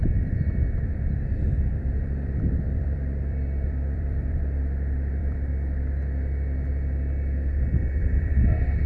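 Aerial ladder truck's engine and ladder hydraulics running steadily during ladder operation: a constant low hum with a faint steady whine above it. Irregular wind buffets on the microphone come and go, stronger near the end.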